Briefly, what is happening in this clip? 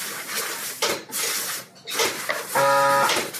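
Pen scratching marking lines on wooden blocks, with a steel try square sliding and knocking against the wood and workbench, in short scratchy strokes and taps.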